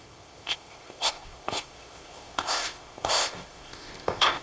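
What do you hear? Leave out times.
A comb drawn in short strokes through a Maltese's long silky coat, about ten quick brushing swishes at an uneven pace, working a mat out of the hair.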